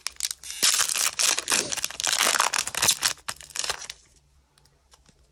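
Foil wrapper of a 1995-96 Topps Stadium Club basketball card pack being torn open and crinkled by hand. The crackling starts about half a second in and stops about three and a half seconds in.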